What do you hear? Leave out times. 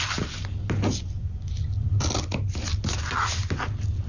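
Fabric scissors snipping through interfaced fabric, with rustling, scraping and handling of fabric pieces on a cutting mat: a scatter of short sharp clicks and rustles throughout.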